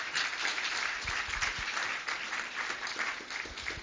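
Audience applauding, many hands clapping, fading near the end.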